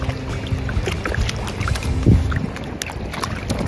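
A puppy's paws splashing and sloshing through shallow river water, with many small splashes, and one louder low thump a little past halfway.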